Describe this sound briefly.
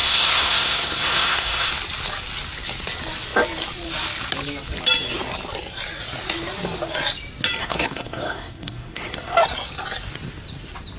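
A metal spatula stirring and scraping in a shallow metal wok of spiced curry over a wood fire, in scattered clicks.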